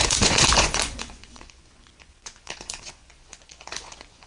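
Thin clear plastic bag crinkling as it is handled for about a second, then near silence with a few faint ticks.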